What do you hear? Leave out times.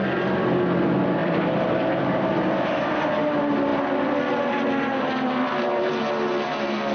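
Several race car engines running hard at once, their overlapping notes rising and falling in pitch as the cars pass by and shift gears.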